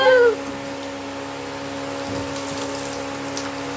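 A conch shell blown in a steady, loud tone over women's ululation. The conch drops in pitch and stops about half a second in, leaving a faint steady hum.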